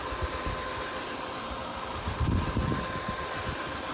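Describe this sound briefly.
Electric rug-scrubbing machine running steadily, a motor whine with a constant hum, as its brushes work shampoo foam into a wet rug.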